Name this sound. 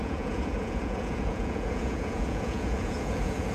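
train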